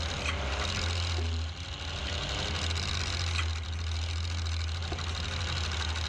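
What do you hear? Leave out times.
Demolition derby car's engine running loud from on board, revving up and falling back again and again as the car drives around the arena, with a heavy low drone throughout and a few short knocks.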